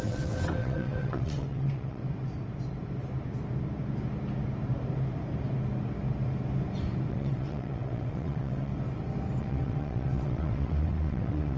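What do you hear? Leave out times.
MTR M-Train metro car pulling out of a station.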